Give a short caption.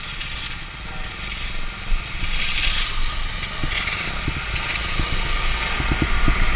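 Motorcycle riding slowly over a rough, unpaved gravel stretch of road, heard from on board: steady low rumble with wind on the microphone and tyres scraping over loose gravel.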